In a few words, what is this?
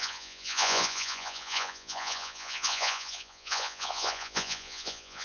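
splashing water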